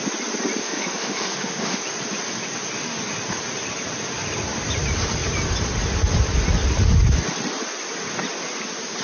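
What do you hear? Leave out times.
Honey bees buzzing faintly around the hives.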